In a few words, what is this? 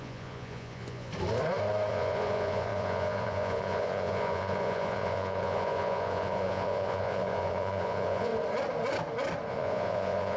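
race car engine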